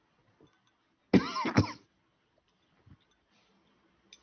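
A person clears their throat once, a short two-part sound about a second in. A few faint clicks near the end.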